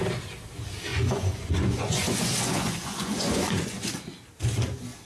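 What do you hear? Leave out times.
Household objects being handled and set down: scattered clinks, knocks and clatters like dishes and cutlery, some sharp and loud, at irregular intervals.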